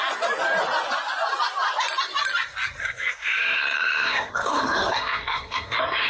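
Women laughing and giggling, with short clicks mixed in.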